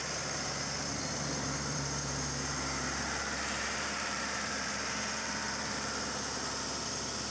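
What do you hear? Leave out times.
Caterpillar 3054 four-cylinder diesel engine running steadily at an even, unchanging speed.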